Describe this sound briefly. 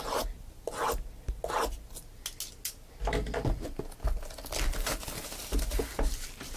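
Sealed cardboard trading-card boxes being handled: irregular knocks, taps and rubbing as the boxes are lifted off a stack, moved about and set down.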